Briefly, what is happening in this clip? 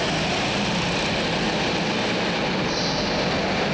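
Several go-kart engines running as karts lap an indoor track, a steady loud drone with a few brief high squeals scattered through it.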